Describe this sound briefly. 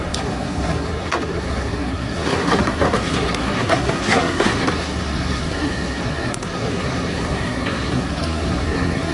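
Heavy diesel construction machinery running steadily, with repeated clanks and rattles.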